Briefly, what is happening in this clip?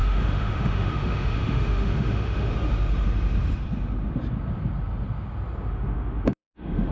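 Transport for Wales diesel multiple unit running out past the platform.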